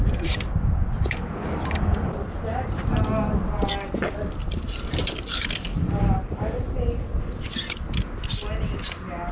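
Plastic clothes hangers clicking and sliding along a metal rack rail as garments are pushed aside, in a run of irregular sharp clicks.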